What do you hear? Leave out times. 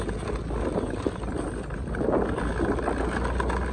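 Motorcycle engine running steadily as it rides over a rough, stony dirt track, with a heavy low rumble.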